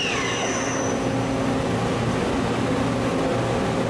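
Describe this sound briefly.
Matsuura MC-1500V vertical machining center running as its spindle head travels up and down: a steady mechanical hum and hiss.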